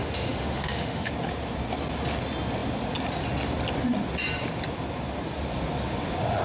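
Metal chopsticks clinking against noodle bowls a few times, sharp single clicks, while noodles are stirred and lifted, over steady background noise.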